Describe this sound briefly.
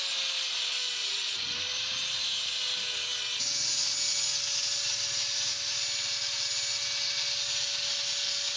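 Angle grinder running, its small disc grinding into the metal shaft of an electric hoist's housing. A steady high whine sags in pitch several times as the disc bites harder, over a continuous hissing grind.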